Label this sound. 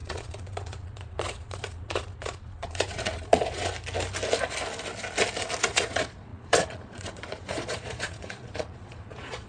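glass pieces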